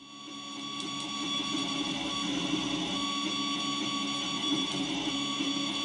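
Anycubic i3 Mega 3D printer running, a steady mix of held whining tones with a wavering lower hum, fading in over the first second or so.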